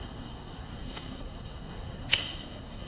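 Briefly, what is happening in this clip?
Wooden bars of a Kongming burr-lock puzzle clicking against each other as they are pressed into place: three short clicks.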